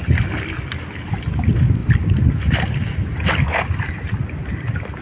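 Shallow stream water sloshing and splashing as a long-handled hand net scoops through a gathered drag net, with a few short splashes over a steady low rumble.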